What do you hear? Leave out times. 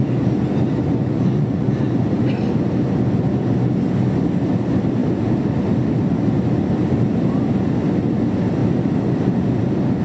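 Steady cabin noise inside a Boeing 767-300ER on approach: the engines and the airflow over the fuselage making a constant low rumble heard at a window seat over the wing.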